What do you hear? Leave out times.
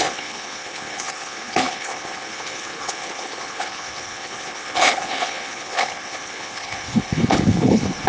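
Chopping with a blade onto wood.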